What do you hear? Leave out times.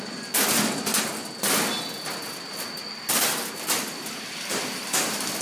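A steady high insect drone.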